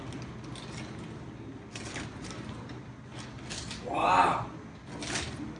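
Clear plastic bag rustling and crinkling as it is pulled off an electric unicycle, in several short bursts, the loudest about four seconds in.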